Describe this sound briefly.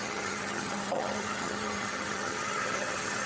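Countertop blender running steadily, mixing warm milk, sugar, egg, dried yeast and oil into a liquid batter.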